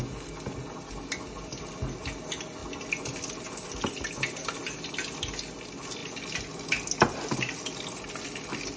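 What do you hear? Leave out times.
Egg-and-flour-coated cauliflower florets deep-frying in hot olive oil: a steady sizzle with scattered sharper crackles.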